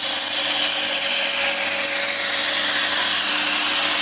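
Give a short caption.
Heavy diesel trucks passing at close range, chiefly a loaded Mitsubishi cargo truck's engine running under load over steady road and tyre noise.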